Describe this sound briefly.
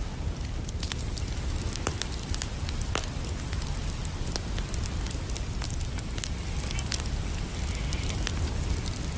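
Wood fire crackling in a small folding metal box stove: scattered sharp pops and snaps over a steady low rumble.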